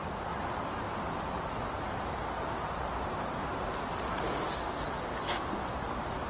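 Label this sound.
outdoor ambience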